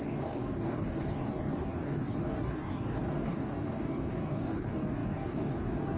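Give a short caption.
Boeing 737 cabin noise heard from a window seat over the wing during descent: a steady deep rumble of jet engines and airflow, with a few faint steady hums running through it.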